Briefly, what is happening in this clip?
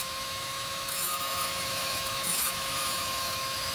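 Electric angle grinder running with a steady whine, its disc grinding against the steel heads of bolts to round them off so a wrench can't grip them.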